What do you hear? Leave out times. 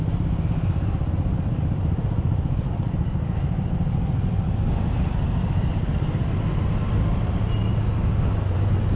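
Motorcycle engine running with a steady drone, heard from the rider's seat along with road and wind noise.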